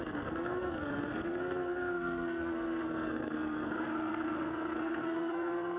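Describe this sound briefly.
Yamaha R6 sportbike's inline-four engine running at high revs on track, with wind rushing past the bike.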